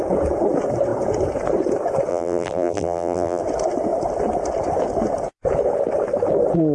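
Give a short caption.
Muffled underwater sound from a camera held below the surface: a steady watery rush with fine crackling.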